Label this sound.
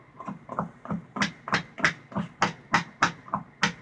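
dog with ball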